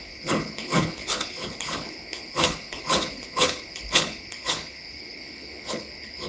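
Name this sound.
hand scraper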